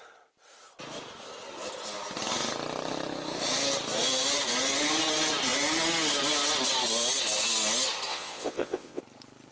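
Off-road motorcycle engine revving hard, its pitch rising and falling repeatedly for several seconds, then dropping back near the end. A few sharp knocks follow.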